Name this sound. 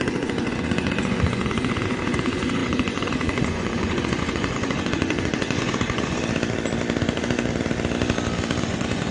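chainsaw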